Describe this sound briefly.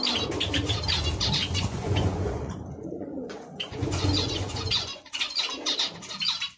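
Zebra finches calling with quick high chirps while they feed, over repeated low cooing of pigeons.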